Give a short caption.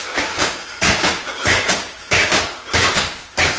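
Bare feet landing on a rubber floor mat in repeated tuck jumps, knees to chest.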